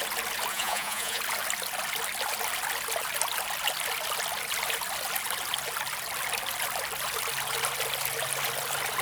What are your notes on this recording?
Agricultural irrigation channels, Zoom H2n MS+XY